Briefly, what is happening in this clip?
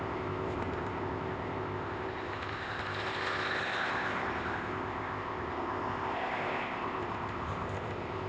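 An engine running steadily, swelling louder several times.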